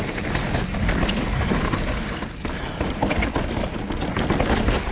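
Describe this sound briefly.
Mountain bike descending a dirt and rock trail at speed: tyres running over dirt and rock and the bike rattling with many sharp knocks over the bumps, under a heavy wind rumble on the mounted camera's microphone.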